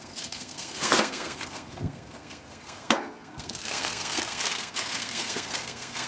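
Aluminium foil crinkling as it is handled and peeled back off a tray of raw burger patties: a burst of crackle about a second in, a sharp crack about three seconds in, then dense crackling over the last few seconds.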